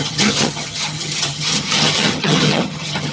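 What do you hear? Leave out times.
Wooden-framed wire-mesh cage being handled into place.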